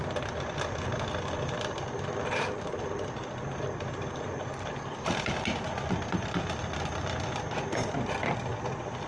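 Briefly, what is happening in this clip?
A pot of black-eyed peas boiling hard on a gas stove.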